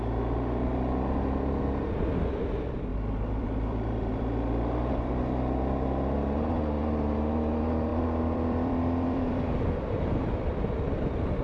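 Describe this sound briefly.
Motorcycle engine pulling away and running along the road, its note rising and falling with throttle and gear changes, under a steady rush of wind noise.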